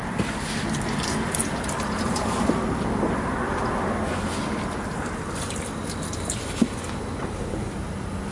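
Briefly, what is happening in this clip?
Soapy water squirted from a jug and splashing onto a semi-truck tire as it is checked for leaks, with a few faint clicks, over a steady low rumble.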